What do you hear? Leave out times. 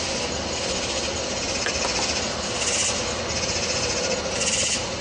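Night insect chorus: a steady background of calling insects.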